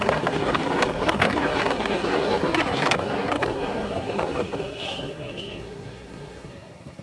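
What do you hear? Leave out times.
Wind rushing over the microphone of a camera mounted on a moving scooter.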